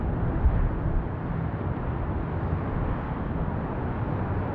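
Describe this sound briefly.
Jet airliner engine noise: a loud, steady rumbling roar, strongest low down, swelling slightly now and then.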